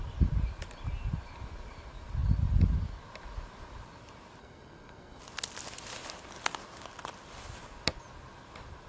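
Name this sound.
wind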